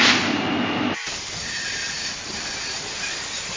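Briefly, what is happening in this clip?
Metal clanking and knocking as steel suspension parts and a truck frame are worked on.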